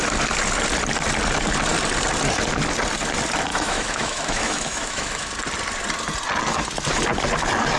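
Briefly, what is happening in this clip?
Mountain bike rolling fast down a rocky trail: tyres crunching over stones, the bike rattling, with many sharp knocks as it hits rocks.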